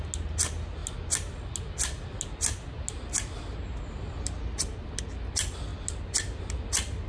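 Knife spine scraped again and again down a small ferro rod: short, sharp rasps about three a second, with a short pause a little past halfway. This is a test of whether the spine will strike the rod, and it throws some sparks, though not many.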